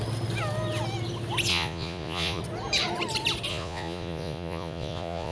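A troop of long-tailed macaques calling, with many short rising-and-falling chirps and coos overlapping, over a steady low hum.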